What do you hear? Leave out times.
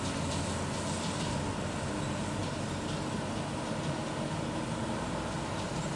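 Heavy-haul trailer truck carrying a subway car, with its escort truck, driving slowly away; steady truck engine and road noise that grows slowly fainter.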